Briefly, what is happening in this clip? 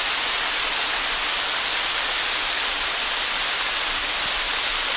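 Steady rush of running water, growing louder.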